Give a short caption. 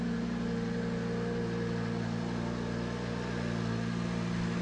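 Audi RS3 2.5-litre turbocharged inline-five idling steadily, breathing through a 4-inch CTS turbo inlet and open cone filter.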